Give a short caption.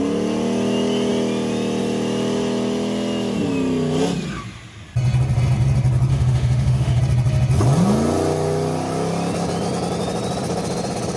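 Turbocharged 5.3 LS V8 of a methanol-fuelled Fox-body Mustang drag car revving up and holding at a steady high pitch, as on a two-step launch limiter, while a thin rising turbo whistle builds.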